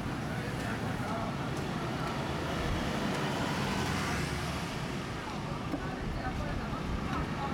Sec., Jiangning Rd., Banqiao Dist., New Taipei City - Walking through the traditional market
Walking through the traditional market
Rode NT4+Zoom H4n